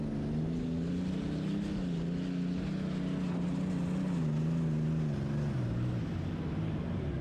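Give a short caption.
Pulling tractor's engine running hard under load as it drags the weight-transfer sled, its pitch wavering as the load changes.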